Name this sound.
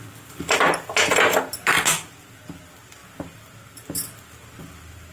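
utensils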